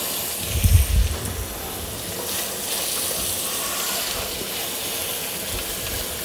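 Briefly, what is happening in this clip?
Pieces of lamb shoulder sizzling steadily as they brown in hot butter in a stainless steel pot.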